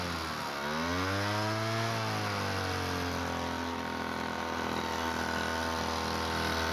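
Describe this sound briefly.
Solo 410 motorized backpack sprayer's small two-stroke engine running, revved up and back down several times with the throttle lever.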